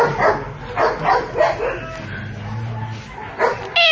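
Dogs barking in short repeated bursts for the first couple of seconds, then a pause, and near the end a single high yelp that falls in pitch.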